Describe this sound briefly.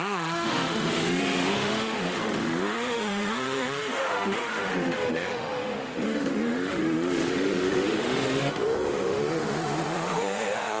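Classic motocross bikes racing on a dirt track, several engines overlapping, their pitch rising and falling again and again as the riders rev out, shift and back off through the corners.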